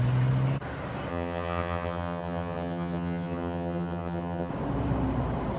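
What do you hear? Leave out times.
Heavy truck engine running amid road traffic.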